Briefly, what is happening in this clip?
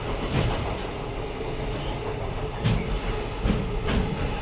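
A JR Freight train running past a station platform, its wagons rumbling by steadily.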